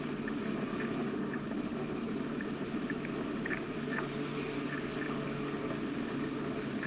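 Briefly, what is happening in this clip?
Steady hum and rumble of a bicycle rolling along a paved path, picked up through a bike-mounted camera, with scattered light ticks and rattles.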